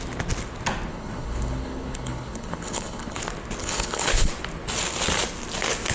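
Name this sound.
wrapping paper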